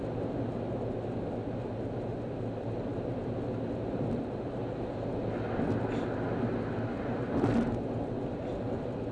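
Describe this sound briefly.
Steady road and engine noise of a car cruising on a freeway, heard inside the cabin.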